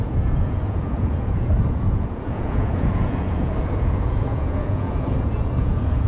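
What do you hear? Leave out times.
Downtown street traffic: cars driving through an intersection at low speed, a steady wash of engine and tyre noise.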